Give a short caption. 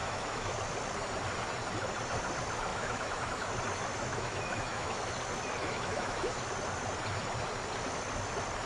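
River water rushing in a steady, even wash.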